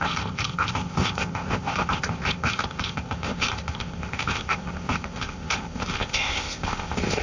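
Irregular small clicks and rustles, several a second, as the seatbelt's shoulder strap is fiddled with and adjusted by hand, over the steady low hum of the vehicle's idling engine.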